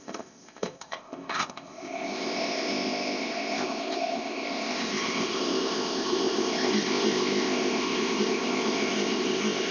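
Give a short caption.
A few clicks of the Heatline boiler's control knob being turned.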